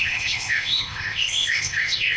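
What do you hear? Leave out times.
Several songbirds singing at once, with overlapping quick high chirps, trills and short sliding notes.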